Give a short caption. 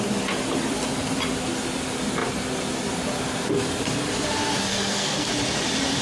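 Steady hiss and faint hum, broken by a few scattered clicks and knocks of metal tools and parts being handled on a workbench.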